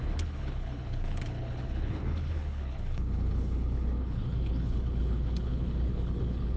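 Steady low rumble of a car driving, engine and road noise heard from inside the cabin, with a few faint clicks. It gets slightly louder about three seconds in.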